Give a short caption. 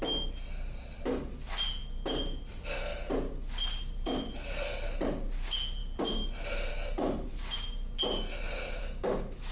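Small percussion ensemble playing hand percussion in a steady rhythm.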